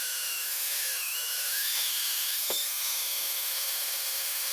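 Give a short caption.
Angle grinder with a wire wheel brush, scouring rust off a cast-iron vise body.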